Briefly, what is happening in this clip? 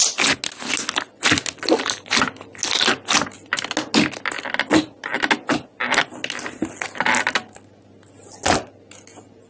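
Glossy red slime squished and kneaded by hand.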